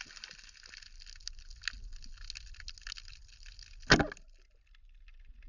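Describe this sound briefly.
Underwater reef ambience: a steady dense crackling.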